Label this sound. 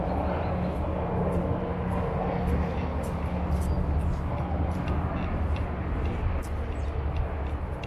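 traffic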